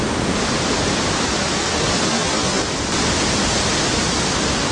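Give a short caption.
Steady hiss of recording noise with no distinct events.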